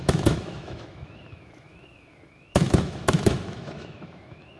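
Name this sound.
fireworks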